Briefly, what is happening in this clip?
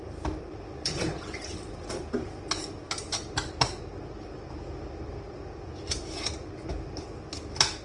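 Kitchen knife slicing a bell pepper on a cutting board.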